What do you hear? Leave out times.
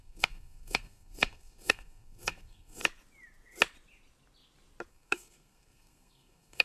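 Kitchen knife slicing a red onion on a wooden cutting board: sharp taps of the blade on the board, irregular and often in quick runs of three or four.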